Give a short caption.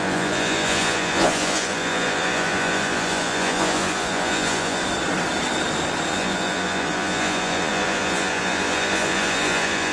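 Inside a Wright StreetLite single-deck bus on the move: a steady mix of engine and road noise with occasional knocks and rattles.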